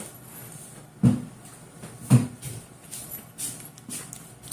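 A person getting up from a cushioned chair and walking off: rustling of clothes and chair, two soft thumps about a second and two seconds in, then lighter taps and clicks.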